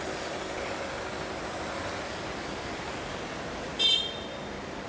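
Steady street traffic noise. About four seconds in, a short, high-pitched ringing sound with several tones at once cuts through it.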